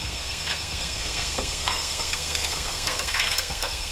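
Steady hiss of workshop background noise with a low hum, and scattered small clicks and taps from wiring and parts being handled in the engine bay.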